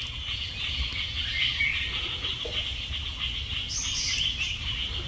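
Forest ambience: a steady chorus of insects with a few short bird chirps over it.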